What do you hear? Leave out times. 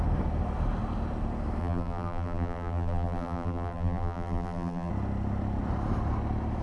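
A BMW R 1200 GS Adventure's boxer-twin engine running on the move under steady wind rumble.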